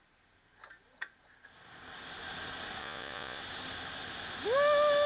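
A few faint clicks at a petrol pump, then, after a cut, the steady rush of wind and engine noise from a Bajaj Pulsar 220F being ridden. About four and a half seconds in, a loud, sustained high-pitched call starts with a quick upward slide and holds.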